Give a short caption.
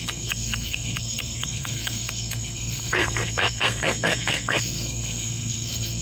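Outdoor insect chorus, a steady high-pitched trill.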